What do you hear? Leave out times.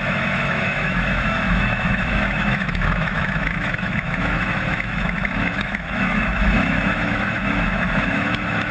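AMCA national speedway car's engine heard from inside the cockpit at race pace.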